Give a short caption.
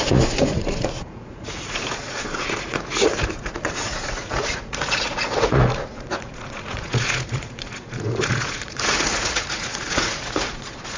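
Cardboard and plastic packaging being pulled apart by hand: irregular crinkling and rustling with a few knocks.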